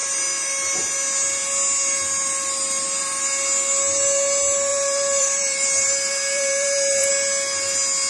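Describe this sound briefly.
Cordless handheld mini vacuum cleaner's small electric motor running with a loud, dental-drill-like whine as it sucks up loose ballast. Its pitch sags slowly through the run because the motor is slowing on a battery that was not charged before use.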